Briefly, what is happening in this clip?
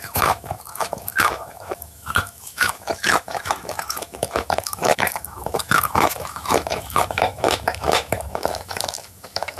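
Shortbread cookies coated in a thick paste being bitten and chewed right at a clip-on microphone: dense, irregular crunches throughout.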